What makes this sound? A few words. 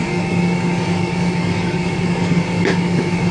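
microwave oven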